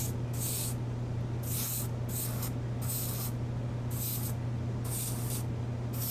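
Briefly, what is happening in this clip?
Airbrush spraying a foamy, water-thinned black acrylic paint onto a plastic part, in about a dozen short bursts of hiss triggered one after another. A steady low hum runs underneath.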